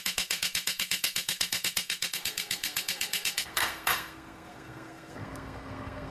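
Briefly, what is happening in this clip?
A ball-peen hammer strikes a steel drill bit held in tongs on a small steel anvil block, forging it flat.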